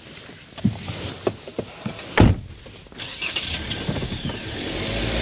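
A few light knocks, then a car door slams shut with a loud thud about halfway through. A low rumble from the Kia Soul's 1.6 CRDi diesel engine follows and grows steadily louder.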